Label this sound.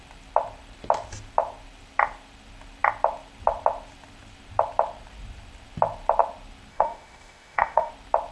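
chess move sound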